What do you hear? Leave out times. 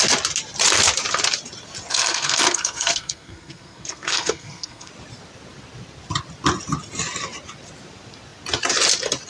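A spoon and small plastic and glass containers being handled while dry ground ingredients are measured out: scattered clicks, taps and scrapes.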